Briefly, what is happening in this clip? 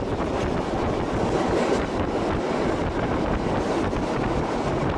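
Passenger train running, heard from inside the carriage: a steady rumble and clatter of wheels on the rails.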